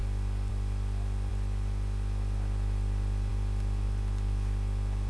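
Steady low electrical hum with a faint hiss underneath and nothing else: mains hum in the recording.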